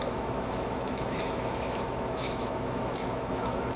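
Cooked shell-on shrimp being peeled by hand: a few faint, short crackling clicks of shell over a steady low room hum.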